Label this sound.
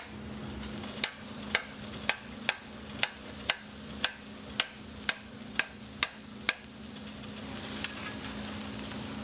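griddle spatula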